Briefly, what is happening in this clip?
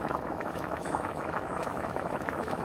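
Chicken vegetable soup at a rolling boil in a pan: steady, dense bubbling with many small pops.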